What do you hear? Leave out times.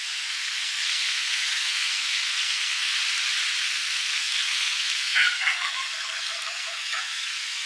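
Close-up sound of a barber's hands massaging a man's face and scalp.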